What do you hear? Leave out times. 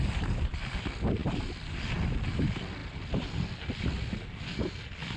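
Inline skates with 80 mm 86A Revolver wheels rolling on coarse asphalt, with wind buffeting the microphone: a continuous rumbling hiss broken by frequent short clicks and knocks.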